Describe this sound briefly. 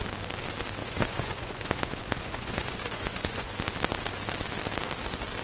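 Steady hiss and crackle with a low hum and scattered clicks: the background noise of an old optical film soundtrack, with no other sound in it.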